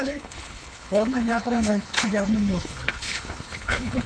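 A person's voice speaking in short phrases, with a brief lull early on and again near the end.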